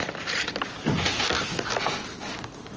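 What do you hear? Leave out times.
Pages of a spiral-bound sketchbook being turned and handled.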